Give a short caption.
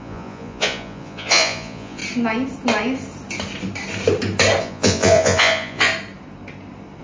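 Metal clanks and scrapes of an aluminium pressure cooker being handled and a steel ladle stirring cooked pea rice inside it: irregular knocks against the pot, some with a short ring.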